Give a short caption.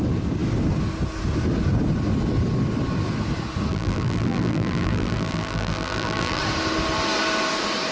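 Rolls-Royce Trent XWB jet engines of a Delta Airbus A350-900 rolling on the runway: a steady roar with several whining tones, through a heavy gusty rumble of strong wind on the microphone.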